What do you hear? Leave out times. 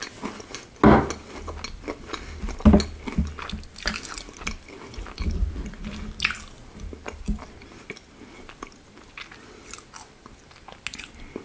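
Close-miked chewing and biting of ice cream and crisp Kinder Bueno White wafer: wet mouth sounds with many small crackles and crunches.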